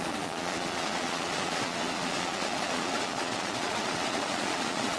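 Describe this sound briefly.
River in flood rushing through rocky rapids: a loud, steady rush of churning whitewater.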